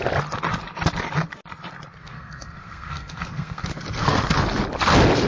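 Breaking surf and churning whitewash tumbling over the camera in the shorebreak: a loud rush at the start that eases off, then a second loud surge about four seconds in as the next wave breaks over it.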